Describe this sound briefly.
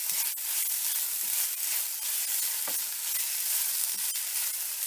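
Chopped tomatoes, onion and masala paste sizzling in hot oil in a stainless steel pan as the tomatoes fry down to a pulp: a steady frying hiss. A spatula stirs through them, scraping the pan now and then.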